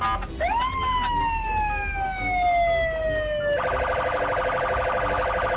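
Police patrol car siren: a tone that rises quickly and then falls slowly for about three seconds, then switches to a fast warble near the end. A low rumble of passing traffic sits underneath.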